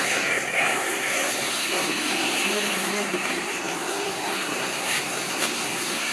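Small electric motor of a radio-controlled toy warship boat whining as it runs across the water, its pitch wavering up and down over a steady hiss.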